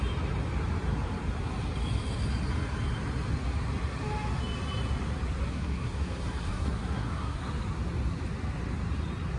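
Steady rumble of road traffic, an even low hum of passing vehicles with no distinct events.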